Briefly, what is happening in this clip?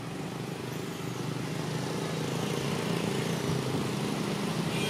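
A motor vehicle engine running steadily, with a low, even hum that grows gradually louder, as if the vehicle is drawing nearer.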